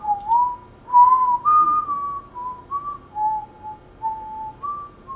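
A person whistling a short tune: a dozen or so clear single notes that step up and down over about six seconds.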